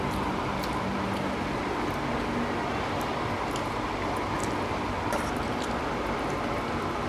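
Eating by hand: fingers mixing rice and curry on steel plates and mouths chewing, heard as scattered faint wet clicks and smacks. Under it runs a steady background noise that is the loudest thing throughout.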